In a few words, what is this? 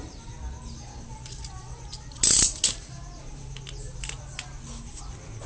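handling noise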